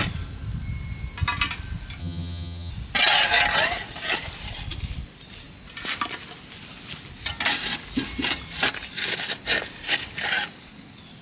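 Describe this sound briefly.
Metal shovel scraping up campfire coals and dropping them onto a cast-iron Dutch oven lid: a series of scrapes, clinks and rattles.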